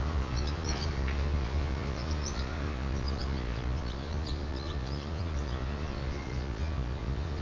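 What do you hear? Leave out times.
Outdoor background noise: a steady low rumble.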